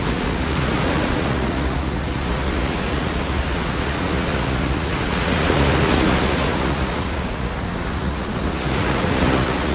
淺水灣海濱公園, New Taipei City - the waves and the aircraft
The sound of the waves ahead, aircraft flying through
Rode NT4+Zoom H4n
New Taipei City, Taiwan, 25 June, 11:09